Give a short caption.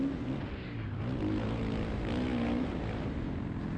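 Motocross bike engine running hard under a rider, its revs rising and falling repeatedly through acceleration and shifts, with a rushing noise over it.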